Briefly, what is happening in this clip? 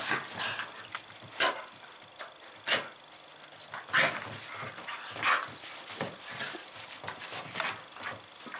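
Two small dogs play-fighting, giving several short barks.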